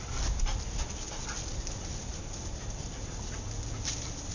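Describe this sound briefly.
German shorthaired pointer puppy and adult dog playing on grass.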